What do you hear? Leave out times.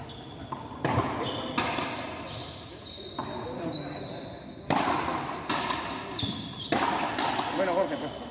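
Frontenis rally: rackets striking the ball and the ball smacking against the frontón wall, a string of sharp, irregularly spaced cracks that ring out in the hall's echo. Spectators' voices can be heard between the hits.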